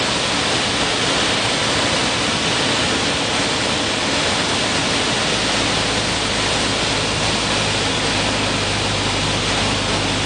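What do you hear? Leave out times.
Cessna 152's four-cylinder piston engine and propeller heard from inside the cockpit on landing approach: a loud, steady rush of air over a low engine drone.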